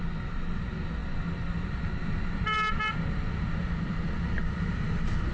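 Steady low rumble of a motorcycle's engine and wind while riding, with a horn giving two short toots about two seconds in.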